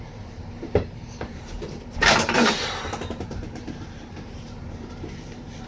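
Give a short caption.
Rubber ball hitting an over-the-door mini basketball hoop and the closet door it hangs on: scattered, irregular knocks and bangs.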